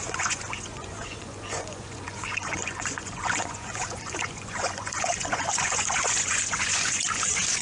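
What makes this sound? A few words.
water splashing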